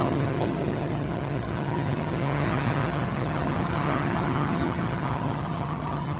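Steady engine-like background noise of a motor or vehicle running, swelling a little a few seconds in, with a faint steady hum under it.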